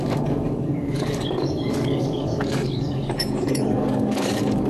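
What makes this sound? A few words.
hand tools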